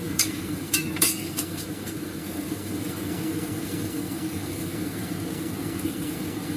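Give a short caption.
Metal spatula scraping and clanking against a stainless steel wok as stir-fried lettuce is stirred and scooped out onto a plate, over a steady low rumble.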